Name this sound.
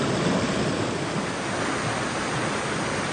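running water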